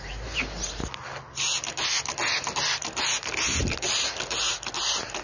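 Glass cleaner sprayed and wiped on a car windshield: a quick run of short hissing bursts that starts about one and a half seconds in and stops a little after five seconds.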